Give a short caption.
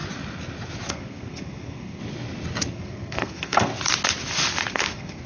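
A skein of yarn being handled as its center end is sought and pulled out.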